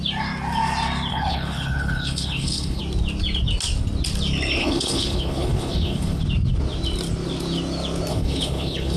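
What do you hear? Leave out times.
Rattan strands rustling and knocking as they are woven by hand into a basket.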